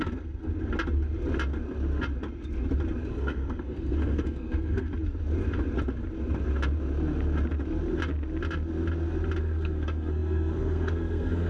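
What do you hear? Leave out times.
Arctic Cat side-by-side UTV's engine running under way on a rough dirt trail, with frequent knocks and rattles from the cab and body over bumps.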